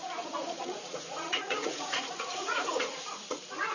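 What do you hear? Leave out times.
A long metal ladle scraping and stirring food that sizzles as it fries in a large aluminium pot over a wood fire. Sharp knocks of metal on metal come now and then.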